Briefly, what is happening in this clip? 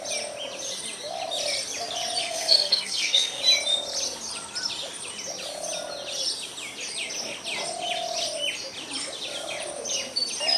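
Small songbirds chirping busily and continuously.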